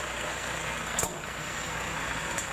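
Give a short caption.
Truck's diesel engine idling steadily.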